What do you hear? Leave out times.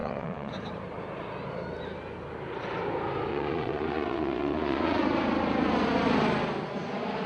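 Bell Boeing MV-22 Osprey tiltrotor on a low pass, its two proprotors and turboshaft engines getting louder as it approaches.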